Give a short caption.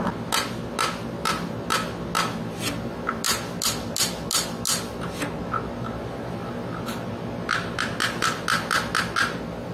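Sharp clicks and taps of fingers handling the parts of a 1:12 scale diecast Kawasaki Ninja H2R motorcycle model.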